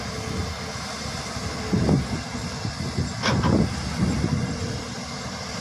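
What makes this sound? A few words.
excavator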